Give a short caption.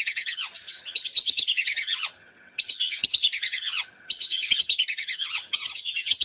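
Whistling ducks (belibis) calling in a flock.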